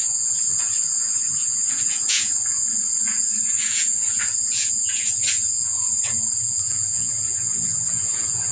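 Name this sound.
insects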